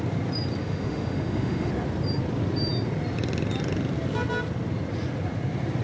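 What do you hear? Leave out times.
Steady engine and road noise of a ride through street traffic.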